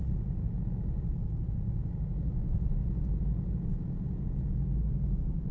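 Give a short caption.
Steady low rumble of a car's engine and tyres heard from inside the cabin while driving.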